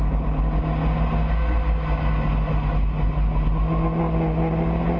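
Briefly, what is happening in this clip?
Racing car's engine at full throttle, heard from the open cockpit.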